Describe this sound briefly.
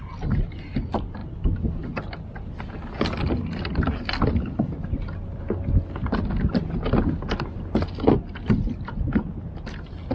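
Water slapping against a fishing kayak's hull under a steady low rumble, with many scattered knocks and clicks from rod, reel and landing net being handled on board.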